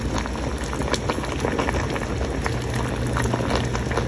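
A pot of pork sinigang broth simmering on the stove, with a steady crackle of many small bubbles popping.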